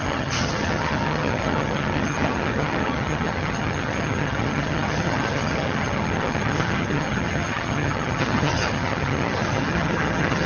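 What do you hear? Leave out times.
Bicycle riding along city streets with traffic around: steady rolling and street noise.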